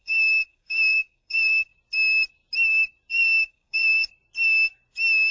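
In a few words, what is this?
cockatoo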